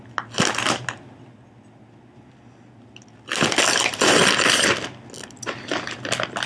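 Crinkling and crackling of a foil-lined Lay's potato chip bag being opened and rummaged through: a brief rustle, then a louder stretch of crinkling about halfway through, followed by a run of short crackles.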